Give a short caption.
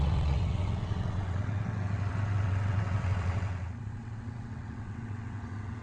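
McCormick C70 tractor's diesel engine running steadily.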